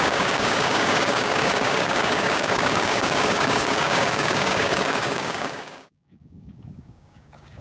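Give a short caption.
Rain falling steadily on a moored sailboat at night during a thunderstorm, a dense hiss with fine drop ticks.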